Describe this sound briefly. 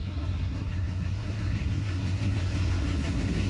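Diesel-hauled passenger train approaching and passing close by.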